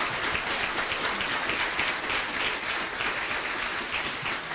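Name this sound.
applause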